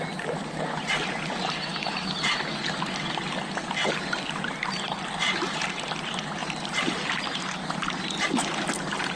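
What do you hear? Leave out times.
Water lapping and trickling quietly against the hull of a small boat, with scattered light clicks and a few knocks, the sharpest one late on.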